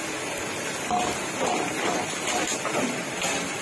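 Potato sticks deep-frying in hot oil in an iron wok, a steady sizzle. From about a second in come several sharp clicks and knocks.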